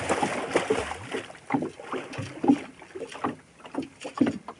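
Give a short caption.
Sea water lapping and slapping irregularly against the hull of a small open boat.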